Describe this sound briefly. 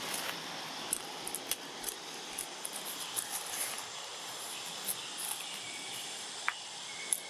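Forest ambience: a steady, insect-like hiss with scattered sharp clicks and a few faint short chirps.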